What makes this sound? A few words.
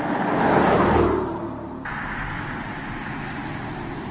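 car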